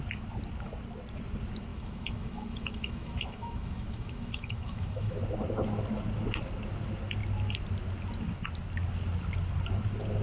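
Rain dripping: scattered drops ticking irregularly over a low, steady trickle of water, with one sharper, louder drop about two-thirds of the way through.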